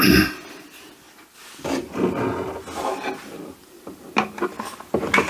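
Frizzlife under-sink water filter cartridge being fitted up into its plastic base and twisted in: irregular scraping and creaking of plastic on plastic in a few short spells.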